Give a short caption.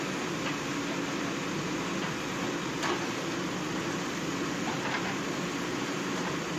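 JCB 3DX backhoe loader's diesel engine running steadily under load while its backhoe digs out a tree stump. Several short knocks come through.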